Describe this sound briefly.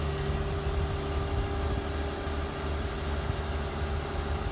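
Rollback tow truck's Cummins diesel running with the hydraulic bed being operated.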